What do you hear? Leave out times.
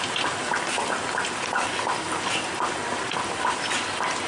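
Hot oil in an electric deep fryer crackling around pieces of boiled pork in the fry basket.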